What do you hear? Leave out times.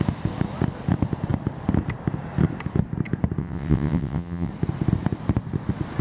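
Distant aerial fireworks bursting over the sea, with sharp pops and crackles over a dense, continuous low rumble and buffeting.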